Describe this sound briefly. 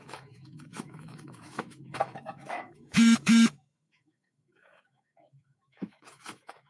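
Paper banknotes rustling and crinkling as hands pull them out of an opened tin money bank, with scattered clicks and knocks.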